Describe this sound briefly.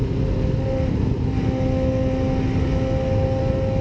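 Honda Civic Type R FD2's 2.0-litre naturally aspirated K20A inline-four running at high revs in sixth gear near top speed, heard from inside the cabin: a steady, loud engine drone whose pitch climbs slowly.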